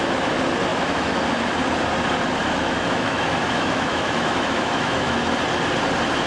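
Class 185 diesel multiple units' engines running with a steady drone as a train moves slowly along the platform.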